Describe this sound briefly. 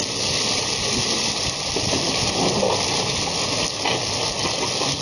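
Mustard sizzling steadily in hot olive oil in a frying pan.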